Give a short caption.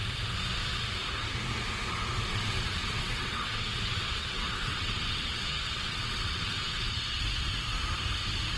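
Steady rush of airflow past the microphone of a camera worn in wingsuit flight, a low rumble under a constant hiss.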